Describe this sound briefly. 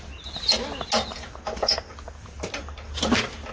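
Irregular clicks and knocks of metal parts being handled on a Poulan push mower's engine, around the spark plug.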